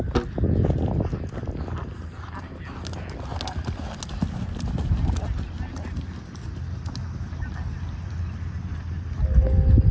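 Hoofbeats of a horse cantering on sand arena footing, a run of short thuds, with voices in the background.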